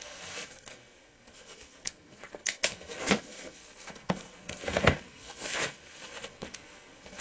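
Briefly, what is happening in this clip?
A knife cutting and scraping through a cardboard box: irregular scrapes, rasps and small knocks of blade and hands on cardboard.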